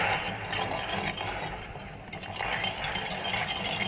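Sugar and water being stirred in a metal kadai at the start of making caramel, the utensil scraping and clinking against the bottom of the pan in quick strokes, with a short lull about two seconds in.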